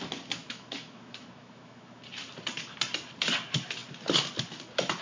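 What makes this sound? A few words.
dog claws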